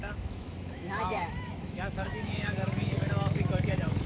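Men's voices and laughter over the low, pulsing sound of a motorcycle engine running close by, which grows louder in the second half.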